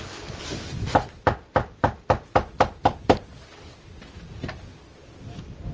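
Knuckles knocking on a front door: a quick run of about ten knocks starting about a second in and lasting some two seconds, with one fainter knock later.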